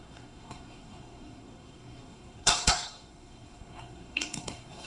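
A metal measuring spoon clinking against a stainless steel saucepan as spice is tapped in: two sharp clinks about three seconds in, then a few quicker, lighter clinks about a second and a half later.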